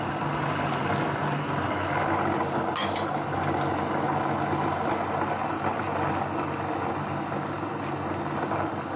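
Food processor running steadily, its motor humming as the blade chops a sticky mix of dates, sunflower seeds and cacao that is still chunky. A single sharp knock sounds about two and a half seconds in.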